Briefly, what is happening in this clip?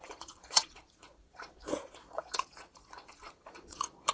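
Close-miked eating: chewing and crunching on battered Korean fried snacks (twigim) and tteokbokki. A metal fork cutting and tapping on the plate adds irregular short sharp clicks.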